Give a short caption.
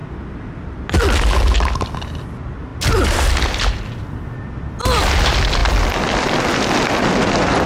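Heavy booming impacts with cracking, crumbling concrete.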